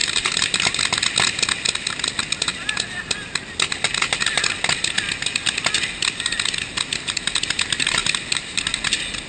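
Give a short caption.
Paintball markers firing.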